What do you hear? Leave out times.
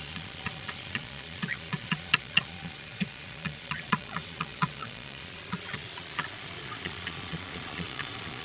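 Grey francolins pecking at feed pellets in a bowl.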